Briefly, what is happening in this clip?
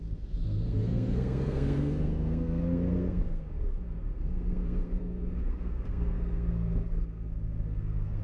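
Mk4 Toyota Supra's 3.0-litre straight-six heard from inside the cabin, pulling up through the gears.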